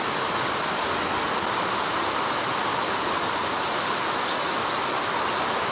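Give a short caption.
Steady hiss of flowing river water, unbroken and even, with no distinct sounds standing out.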